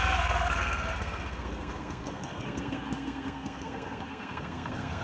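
A motor vehicle's engine idling in street traffic, with a fast low knocking pulse that is strongest at first and fades after about a second or two.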